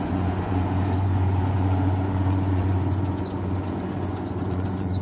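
Kubota GL46 tractor's diesel engine running steadily, a low hum that grows stronger about half a second in, with short high chirps over it throughout.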